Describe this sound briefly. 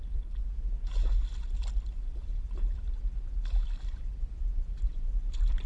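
A hooked pickerel fighting beside the boat: several short bursts of water splashing and thrashing at the surface, over a low steady rumble of wind on the microphone.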